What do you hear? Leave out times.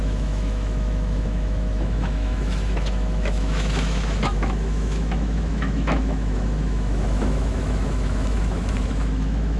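Excavator's diesel engine running steadily under load, heard from inside the cab, as the boom and bucket dig, with a few short knocks and scrapes.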